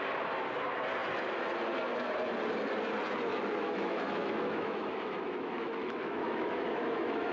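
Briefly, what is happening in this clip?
Racing motorcycle engines running hard, several at once, their pitches overlapping and rising and falling as they rev and shift through the gears.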